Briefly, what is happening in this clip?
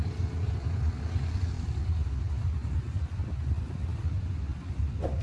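Low rumbling background noise throughout.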